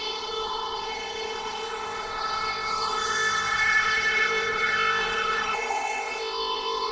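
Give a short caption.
Several fire engine sirens sounding together, several steady tones held at once over a low engine rumble.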